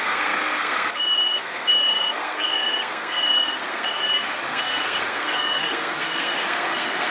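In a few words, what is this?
reversing alarm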